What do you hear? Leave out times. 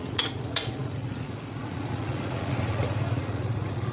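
Pot of ginataang langka (jackfruit in coconut milk) simmering on the stove.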